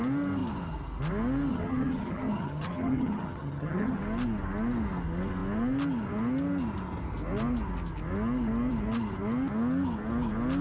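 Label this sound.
snowmobile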